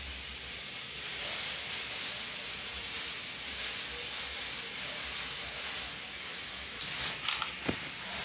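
Steady hiss with a few short clicks near the end.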